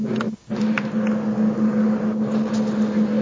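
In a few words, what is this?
helicopter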